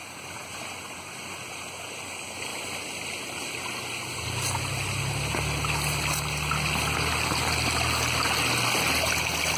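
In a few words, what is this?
waterfall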